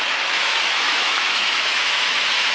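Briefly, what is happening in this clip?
Steady cabin noise of a piston-engine light airplane in level flight, engine and airflow blending into an even hiss, with the engine throttled back to about 2,600 RPM.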